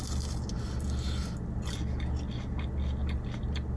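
A person biting into a fried mac and cheese bite, then chewing with small mouth clicks, over a steady low hum.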